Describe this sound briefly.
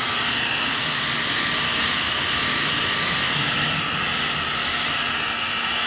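Electric heat gun on its high setting running steadily: its fan blows hot air in a loud rush with a faint steady whine, heating heat-shrink tubing.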